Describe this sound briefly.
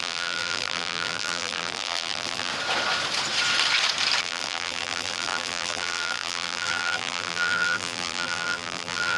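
Hydraulic demolition excavators tearing into a building.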